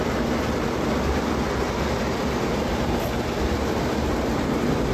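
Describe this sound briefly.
Lionel O-gauge model trains running on the layout's track.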